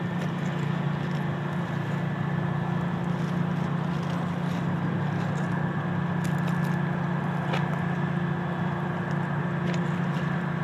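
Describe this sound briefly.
EMD SD40-2 diesel locomotive idling while stationary, its 16-cylinder two-stroke EMD 645 engine giving a steady low hum with a few faint higher tones.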